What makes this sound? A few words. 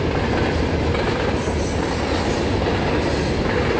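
freight train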